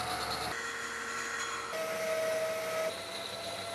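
Metal lathe cutting linen phenolic, with a shop vac running alongside. Loud steady hiss with high whining tones, whose pitch jumps abruptly about a second in and again about two and three seconds in.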